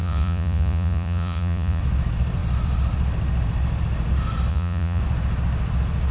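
CSX GE diesel-electric freight locomotives moving past, their engines giving a loud, steady deep rumble, with faint brief higher-pitched sounds every second or so.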